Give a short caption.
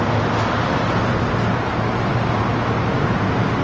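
City bus engine idling: a steady low hum under a constant wash of street traffic noise.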